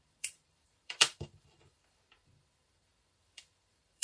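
Small embroidery scissors snipping the thread ends of a tassel: a few short, sharp snips, two of them close together about a second in, and a faint one near the end.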